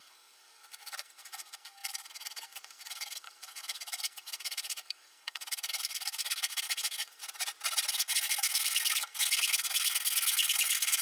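Backsaw cutting through a small piece of wood in a quick series of short strokes with brief pauses: light strokes at first while the cut is started, then heavier, louder strokes from about halfway.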